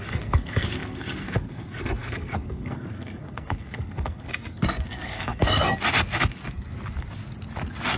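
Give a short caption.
Gloved hands and a pry bar working asphalt roof shingles: scattered taps and clicks with scraping.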